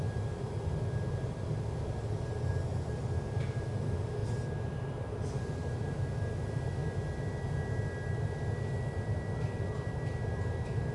langenfeld, industriestrasse, stahl schmees
industrie - aufnahme in fabrik für stahlerzeugung, schmees - hier generelle atmo
soundmap nrw/ sound in public spaces - in & outdoor nearfield recordings